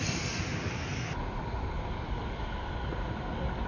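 Outdoor background noise: a steady low rumble with no distinct events. A brighter hiss cuts off abruptly about a second in, at an edit, and the low rumble continues.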